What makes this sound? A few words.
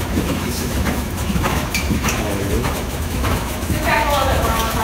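horse hooves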